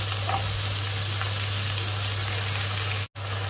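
Chopped tomato, spring onion, bell pepper, garlic and shallot sizzling steadily in hot oil in a nonstick frying pan as they are sautéed to wilt, over a steady low hum. The sound cuts out abruptly for a moment about three seconds in.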